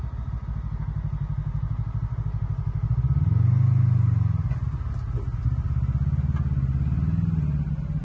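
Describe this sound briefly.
Kawasaki Teryx KRX 1000 side-by-side's parallel-twin engine running at low revs under load as it crawls through a deep rut.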